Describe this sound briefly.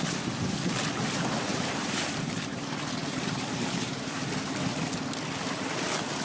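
Wind buffeting the microphone over the rush of water along the hull of a small sailboat under sail.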